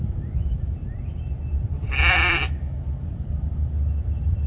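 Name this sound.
sheep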